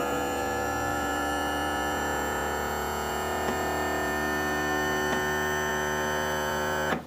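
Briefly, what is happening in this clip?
Power trim and tilt unit of a Johnson GT 150 VRO V6 outboard, with its electric motor and hydraulic pump, running as it lowers the engine.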